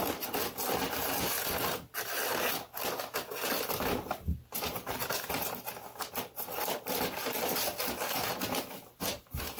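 Scissors cutting across a sheet of wrapping paper in a run of quick snips, with the paper rustling, and a few short pauses between cuts.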